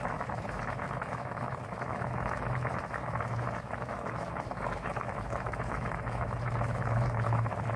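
Pot of chicken and rice in tomato broth at a full boil, a steady bubbling and crackle of breaking bubbles as the rice cooks in the liquid.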